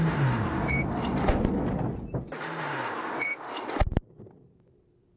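Rally car's engine revving hard through the gears in the cabin, then the crash: several sharp bangs as the car goes off the road and strikes the bank. The loudest impact comes about four seconds in, after which the sound dies away to near silence.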